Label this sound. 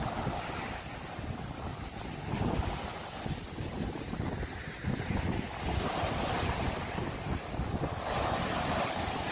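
ocean waves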